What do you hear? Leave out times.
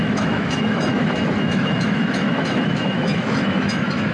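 Aurizon freight train's wagons rolling past across a level crossing.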